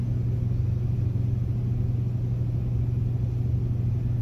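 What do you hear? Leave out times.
A steady low hum that holds one pitch and never changes, with a faint even hiss above it and no other sounds.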